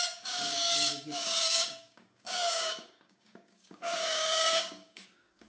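Black-capped lory screeching harshly, five long, rasping screeches in a row. The bird is untamed and aggressive.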